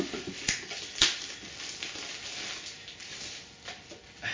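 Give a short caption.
Plastic shrink wrap being torn and crinkled off a clear plastic box: crackling rustles throughout.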